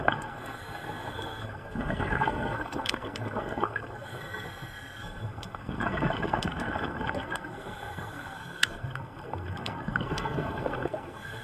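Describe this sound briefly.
Scuba diver breathing through a regulator underwater.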